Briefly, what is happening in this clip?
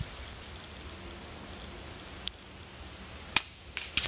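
Daystate Red Wolf HP 5.5 mm PCP air rifle firing a group of shots.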